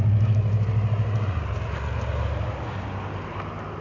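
A car's engine running with a low, steady hum that fades steadily as it moves off, the deepest part dropping away about one and a half seconds in.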